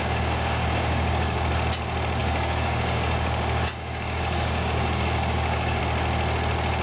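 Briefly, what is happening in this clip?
Ford B10230 tractor's three-cylinder gas engine running steadily, with a few brief dips in level.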